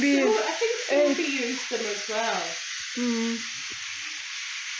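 Food sizzling in a frying pan, a steady hiss, with people talking over it for the first few seconds.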